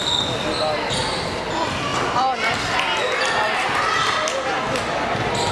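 Basketball being bounced on a hardwood gym court amid the chatter of players and spectators, with short high squeaks scattered through.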